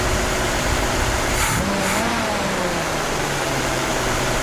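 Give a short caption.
A 1981 Jeep CJ7 engine, fitted with a Weber 32/36 carburettor, idles steadily while its ignition timing is being set.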